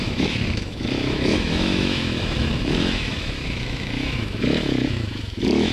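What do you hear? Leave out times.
Enduro motorcycle engine running low and steady.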